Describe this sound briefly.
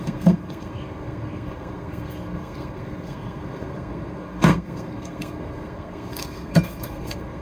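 A metal bowl knocking against a plastic grid mounting board as it is turned over and pressed down: a handful of sharp knocks.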